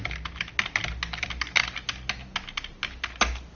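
Fast typing on a computer keyboard: a quick run of key clicks that ends with one heavier keystroke about three and a half seconds in.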